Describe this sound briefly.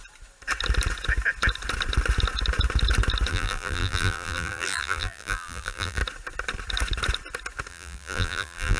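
Enduro bike riding fast down a dirt forest trail. Wind buffets the mounted camera, and the tyres and frame rattle over the rough ground.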